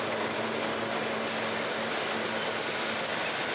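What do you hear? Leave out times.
PKP EU07 electric locomotive hauling a long rake of passenger coaches past.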